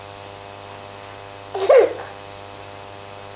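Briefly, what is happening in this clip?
Steady electrical mains hum.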